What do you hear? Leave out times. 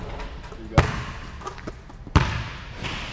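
Basketballs bouncing on a hardwood gym floor, a dozen or so sharp bounces at irregular intervals, each one echoing in the hall.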